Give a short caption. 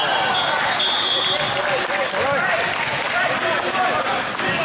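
Busy sports-hall ambience: many voices talking and calling, with volleyballs being hit and bouncing on the courts and short high squeaks now and then, all echoing in the large hall.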